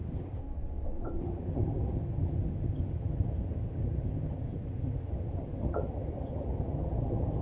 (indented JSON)
{
  "title": "Gaigaliai, Lithuania, old watertower",
  "date": "2021-02-16 16:25:00",
  "description": "old watertower covered with frozen water and icicles. mild wind. recorded with geophone. very quiet tower - I had to boost sound a little bit...",
  "latitude": "55.60",
  "longitude": "25.60",
  "altitude": "142",
  "timezone": "Europe/Vilnius"
}